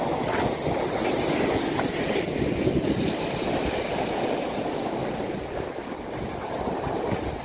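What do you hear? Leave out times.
Sea waves breaking and washing over a rocky shore, the surf swelling and easing, with wind rumbling on the microphone.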